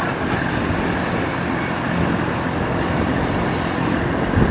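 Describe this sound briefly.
Small motorboat's engine running steadily as it crosses open water, with wind buffeting the microphone.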